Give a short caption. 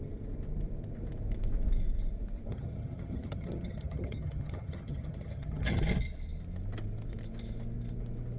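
Car engine running as the car is driven along a rough dirt track, heard from inside the cabin; the engine note rises and drops several times.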